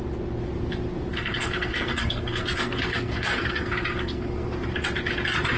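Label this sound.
dog claws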